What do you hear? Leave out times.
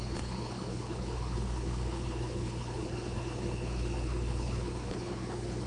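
Glass electric kettle heating water: a steady low rumble that swells and eases, with a few faint clicks.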